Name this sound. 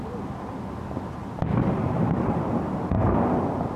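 fireworks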